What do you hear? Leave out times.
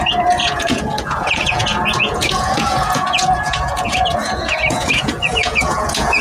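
A flock of young broiler chicks peeping constantly.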